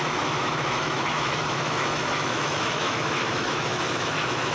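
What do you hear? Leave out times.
Diesel engines of BNSF EMD SD40-2 freight locomotives running in a loud, steady drone as the train rolls past, with the rumble of the train on the rails mixed in.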